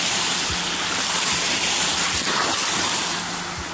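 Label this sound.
ocean waves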